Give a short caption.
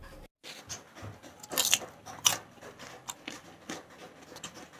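A person chewing a mouthful of paneer paratha close to the microphone.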